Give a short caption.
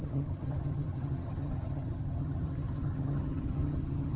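BMW GS boxer-twin motorcycle engine running at a steady cruise, its pitch drifting only slightly, over a constant low rush of wind and road noise.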